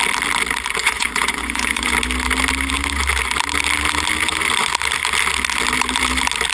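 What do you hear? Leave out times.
Two-stroke 300 cc dirt bike engine revving up and down as the bike is ridden, with heavy wind rush and crackle on the helmet camera's microphone.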